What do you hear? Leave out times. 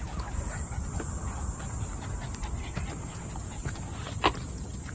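Two Cavalier King Charles Spaniels walking on leashes on an asphalt path: scattered light clicks and taps.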